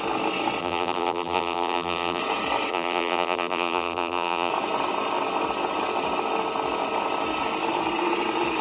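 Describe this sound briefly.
A 72 V 4 kW PMSM electric motor and its reduction gearbox running on the bench at a steady low speed, making a steady electric whine with several tones.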